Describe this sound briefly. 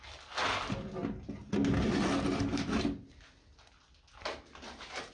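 Handling the steel door of an old siren control cabinet: a series of scrapes and rubs on sheet metal.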